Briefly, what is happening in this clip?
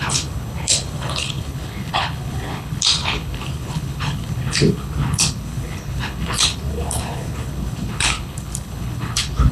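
A person chewing a mouthful of food, with about ten short wet clicks and smacks scattered through.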